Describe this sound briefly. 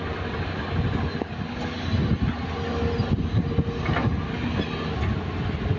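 Kobelco SK200 hydraulic excavator's diesel engine running steadily under load as the machine digs, swings and lifts a bucket of soil over a dump truck, with a steady drone and a few sharp knocks.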